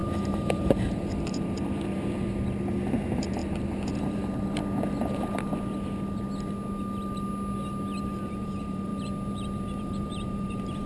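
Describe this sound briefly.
Small two-stroke engine of a fuel-powered RC buggy idling steadily.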